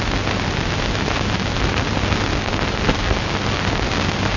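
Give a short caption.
Steady hiss with a faint low hum and scattered faint clicks and crackles: the noise floor of a silent film transfer, with no recorded sound.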